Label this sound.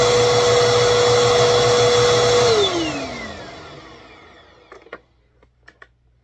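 vacuum cleaner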